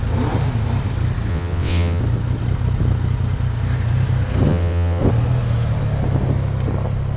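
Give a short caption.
Motorcycle engine idling steadily.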